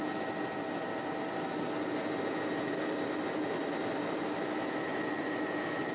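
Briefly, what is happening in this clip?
Helicopter in flight heard from inside the cabin: steady engine and rotor noise with a high, steady whine.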